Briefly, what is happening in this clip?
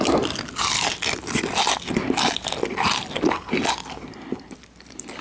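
Close-up eating sounds: a plastic spoon scraping and digging in a paper cup of Oreo McFlurry, and chewing and crunching of the spoonfuls, in irregular bursts of clicks and scrapes.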